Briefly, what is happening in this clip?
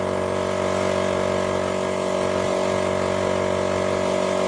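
Superworks direct-drive air compressor with a 2.5 hp electric motor running continuously as it pumps its 40-litre tank up from empty. A loud, steady mechanical drone with many even tones.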